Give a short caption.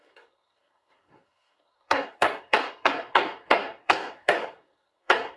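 Hammer blows on wood. A few light taps.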